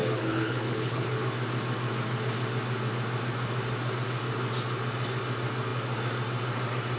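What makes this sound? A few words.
film projector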